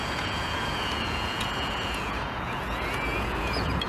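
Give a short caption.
Electric drive and hydraulic motors of a 1:14 scale RC Liebherr LR 634 tracked loader whining as it drives into gravel and works its bucket.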